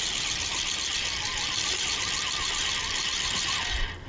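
Spinning reel on a feeder rod being cranked fast, a steady high-pitched mechanical whir, as a hooked fish is reeled in; the whir stops abruptly about four seconds in.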